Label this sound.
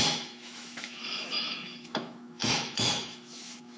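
hammer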